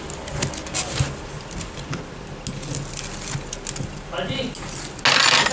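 Protective plastic liner being peeled off acrylic double-sided tape stuck around the frame of an iPad 2: faint small ticks and crackles from fingers working the film, then a loud short rasp a little after five seconds in.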